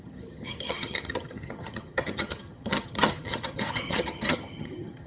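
Hands working screws and fittings into a hard plastic portable shampoo bowl: irregular light clicks and taps of plastic and small metal parts.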